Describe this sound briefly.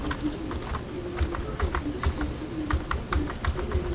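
Computer keyboard keys tapped repeatedly at an irregular pace, faint.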